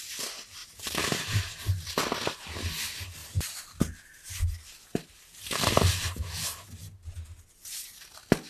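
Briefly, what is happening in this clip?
Reformed baking soda crunching and crumbling as hands squeeze it to powder, a sandy, crispy sound in uneven handfuls with short pauses between. A few sharp clicks come as small pieces snap.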